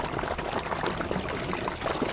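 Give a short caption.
Running water flowing in a steady, even rush.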